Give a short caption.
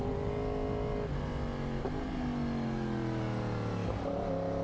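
A 2022 Yamaha R1's crossplane inline-four running through a raw SC-Project exhaust while ridden, its revs rising and falling.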